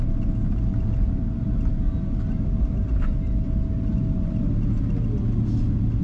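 Cabin noise of a Boeing 777-300ER rolling along the runway just after landing: a loud, steady low rumble from the engines and wheels. A thin steady tone runs underneath and stops about four and a half seconds in.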